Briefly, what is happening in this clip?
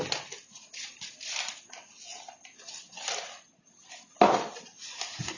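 Paper crinkling and rustling in irregular short bursts as torn scraps of paper are handled and pressed down onto a glued sheet.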